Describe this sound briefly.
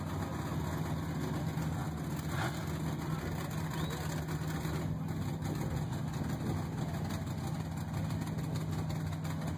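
Mega truck engine running with a steady drone over a background of noise.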